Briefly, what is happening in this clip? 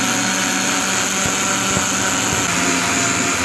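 Angle grinder with a polishing pad running at speed against a steel axe head, a steady whine that steps slightly in pitch as the pressure changes.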